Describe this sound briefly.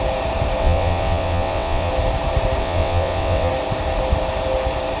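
Anvision 12 V brushless DC cooling fan on a MakeSkyBlue MPPT solar charge controller running steadily, a constant airy hiss with a steady whine, over an uneven low rumble.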